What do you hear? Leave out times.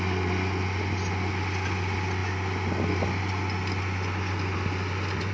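Diesel engine of heavy earthmoving equipment running steadily, with scattered metallic clanks and knocks.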